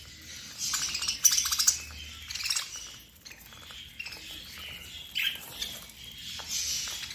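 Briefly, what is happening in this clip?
Flock of budgerigars chirping and chattering together without pause, many short calls overlapping.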